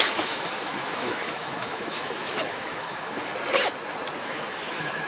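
Outdoor ambience with a steady, high-pitched insect drone, like a cricket, running throughout, and a few short soft clicks and rustles.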